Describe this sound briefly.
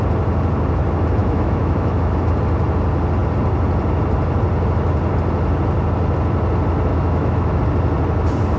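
Semi truck cruising at highway speed, heard inside the cab.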